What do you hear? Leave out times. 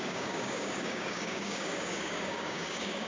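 Radio-controlled race trucks running laps on an indoor track: a steady hiss of motors and tyres with faint whines.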